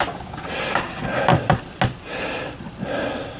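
Sharp clicks and light knocks of things being handled and set down on a workbench, about eight of them at irregular spacing, with two close together near the end.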